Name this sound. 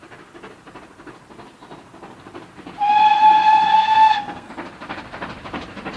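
steam locomotive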